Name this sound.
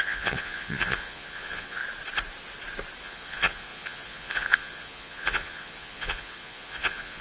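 footsteps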